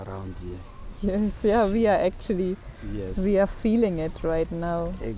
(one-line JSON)
{"title": "Sebungwe Primary School, Binga, Zimbabwe - People in this area depend on fish...", "date": "2016-05-24 10:40:00", "description": "Mr Munenge, the headmaster of Sebungwe River Mouth Primary School describes the area of Simatelele Ward where the school is located and some of the local characteristics and challenges.", "latitude": "-17.75", "longitude": "27.23", "altitude": "502", "timezone": "Africa/Harare"}